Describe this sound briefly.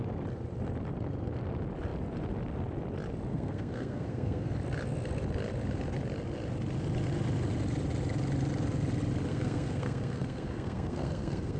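ATV engines running steadily while riding along.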